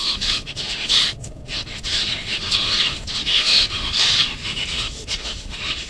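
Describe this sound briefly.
Several zebra finches calling in a dense, continuous chatter of short, quickly repeated call notes, with a few brief pauses.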